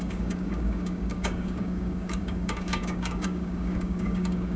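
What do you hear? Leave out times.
Irregular small metallic clicks and ticks of a screwdriver turning the worm-drive screw of a metal hose clamp, tightening it around a motor housing, over a steady low hum.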